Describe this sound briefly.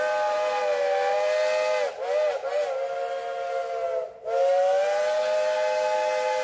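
A Shay geared steam locomotive's whistle sounding several notes at once in long blasts.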